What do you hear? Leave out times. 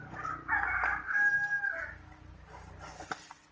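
A knife scraping and slitting packing tape on a plywood crate, heard as scattered short sharp clicks and scratches.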